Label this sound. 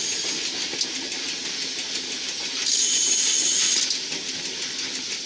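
train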